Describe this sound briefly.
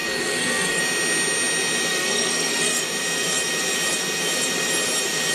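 SMC Tornado 1000 dust collector running steadily, with the high whine of a Gesswein Power Hand 3 carving handpiece spinning a small diamond bit that grinds into the wood as the feathers are thinned.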